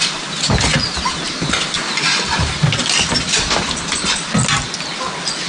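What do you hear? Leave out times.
Irregular clinks and knocks of people eating, utensils and dishes, scattered through, with a few short clucking calls in between.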